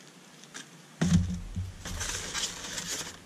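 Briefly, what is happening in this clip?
Styrofoam packing inserts being handled and shifted in a cardboard box.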